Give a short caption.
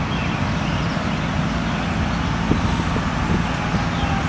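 Vehicle engines idling in a steady low rumble, as from the fire trucks and other vehicles parked at a fire scene.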